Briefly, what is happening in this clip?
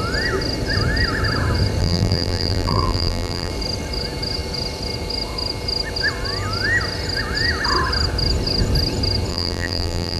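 Night bush ambience.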